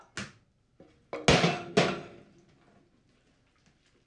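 Knocks and clatter of a metal frying pan: a short knock just after the start, then two loud hits about a second and a half and two seconds in, dying away over the next second.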